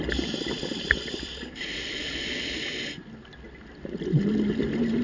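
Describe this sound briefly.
Scuba diver breathing through a regulator underwater.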